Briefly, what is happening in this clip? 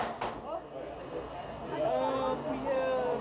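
3 lb combat robots, a drum spinner and a vertical-blade spinner, hitting each other in the arena with sharp clattering impacts.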